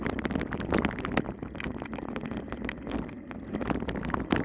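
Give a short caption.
Wind rushing over the microphone, with constant rattling, clicks and knocks from a mountain bike riding over rough ground.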